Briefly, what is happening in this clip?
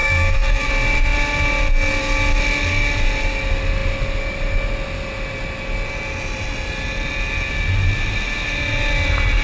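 Align T-Rex 250 electric RC helicopter, in a Hughes 500E scale body, spooling up and flying.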